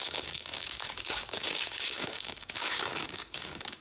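Foil wrapper of a 2018 Optic football card pack being torn open and crumpled by hand: a run of crackling and crinkling, loudest in a few bursts through the middle.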